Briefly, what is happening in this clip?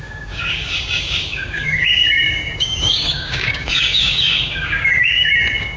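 Birds singing.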